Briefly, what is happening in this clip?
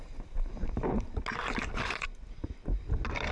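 Brush and branches rustling, scraping and snapping as a person pushes through dense scrub by hand, close to a body-worn camera.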